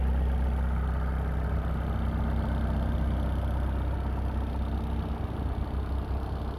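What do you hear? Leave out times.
Bobcat 853 skid steer's diesel engine running at raised throttle.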